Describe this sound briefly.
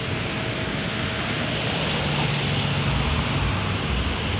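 City street traffic noise: a steady hiss of passing cars' tyres and engines.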